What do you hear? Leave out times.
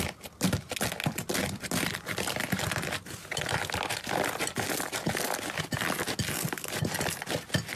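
Slime being squeezed, stretched and kneaded by hand in a bowl: a dense run of sticky crackles, pops and tearing sounds.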